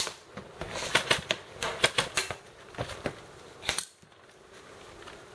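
Airsoft guns firing in quick strings of sharp snapping shots, several a second, that stop about four seconds in.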